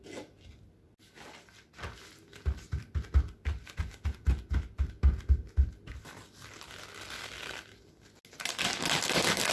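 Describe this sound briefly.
Paper towel rustled and patted over drained rice-cake sticks in a run of quick strokes.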